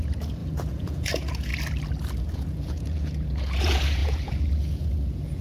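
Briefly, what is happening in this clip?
Small wavelets lapping at the edge of a pebble beach.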